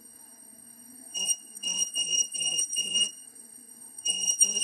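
Fluke 101 multimeter's continuity beeper sounding as the test probe tips are tapped together: seven short, loud, high-pitched beeps in two uneven groups.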